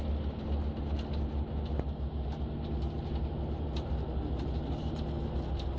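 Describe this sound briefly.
Bus engine running, heard from inside the cabin.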